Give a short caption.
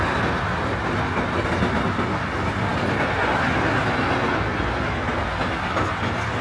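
Intermodal freight train of container and trailer wagons rolling past, a steady rumble of steel wheels on the rails.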